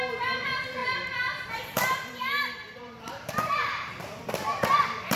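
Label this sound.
kicking paddle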